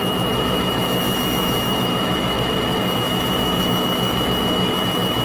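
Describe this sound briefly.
Metal lathe running steadily with a boring bar working inside the bore of a bullet mold, boring the grooves for the bullet's lands. A constant high whine sits over the machine's running noise.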